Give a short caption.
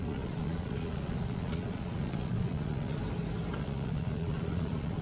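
A steady low mechanical drone from a running motor, with a constant hum underneath.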